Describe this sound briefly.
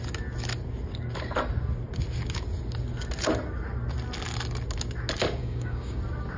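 Postcards being handled and picked off a shelf: light rustling and small clicks.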